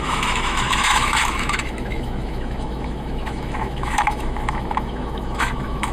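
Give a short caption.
Plastic and die-cast toy train pieces being handled at a toy crane set: scattered small clicks and knocks.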